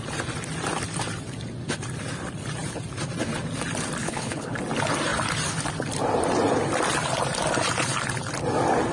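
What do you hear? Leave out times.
Dry sand-cement chunks dunked and crumbled by hand in a basin of water: wet grit trickles and splashes into the water, with sloshing and irregular crackling clicks as the chunks break up.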